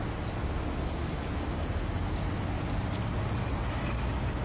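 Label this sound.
traffic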